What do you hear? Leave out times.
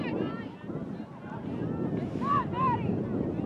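Wind buffeting the microphone on an open sports field.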